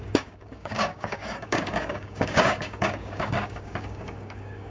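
Cured resin supports being popped off a 3D-printed model with sharp little clicks, with pieces clinking onto an aluminium foil tray: about six short clicks and rattles, dying away after about four seconds.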